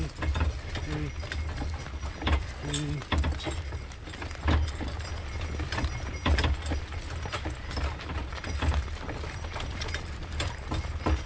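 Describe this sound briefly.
A pair of driving horses clopping along in harness, with irregular knocks and rattles from the rig they pull over a steady low rumble.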